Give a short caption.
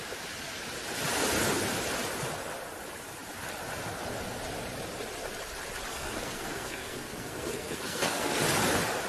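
Ocean surf.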